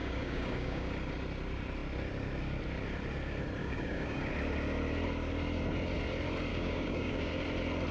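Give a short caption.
Honda CRF250 dirt bike's single-cylinder four-stroke engine running under way on a trail.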